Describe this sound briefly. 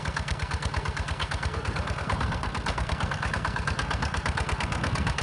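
Hinota HG Gold 155 DI walking tractor's single-cylinder diesel engine running steadily under load while pulling a disc plough through dry soil, with a fast, even pulse.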